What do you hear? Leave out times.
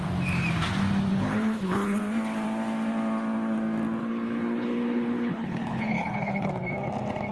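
Rally car engine running hard, its pitch mostly held steady and dipping briefly a few times.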